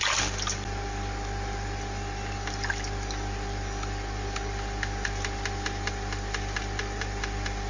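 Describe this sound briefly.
Water sounds in a koi holding tank.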